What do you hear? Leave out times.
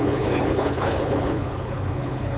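KiHa 31 diesel railcar's engine running steadily with a low hum while the railcar rolls forward along the platform, heard from inside the front cab.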